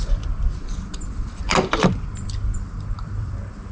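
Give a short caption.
Scattered clicks and clinks of metal intake parts and hand tools being handled and fitted in a car's engine bay.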